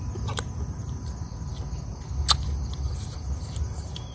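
Someone chewing grilled squid, with a few sharp mouth clicks, over a steady low rumble of background noise.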